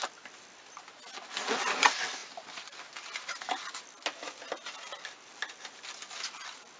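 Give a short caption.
A cardboard gift box being opened by hand, with its tissue-paper wrapping handled: scattered clicks and taps and short bursts of paper rustling.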